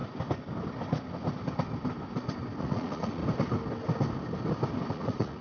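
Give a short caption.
LHB passenger coach running at speed: a continuous rumble of steel wheels on the rails, with irregular clicks and knocks from the track throughout.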